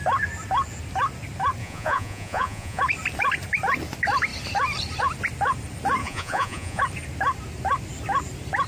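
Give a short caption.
White-breasted waterhen (ruak-ruak) calling.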